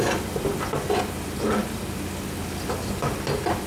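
Wooden spoon stirring butter sauce in a saucepan, with several short scrapes against the pan over a steady low sizzle.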